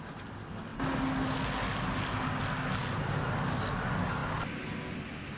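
Water poured from a bucket into the top of an upright PVC pipe, rushing and splashing over the pipe mouth as the pipe fills to prime a siphon. The pouring starts suddenly about a second in and stops abruptly a little before the five-second mark.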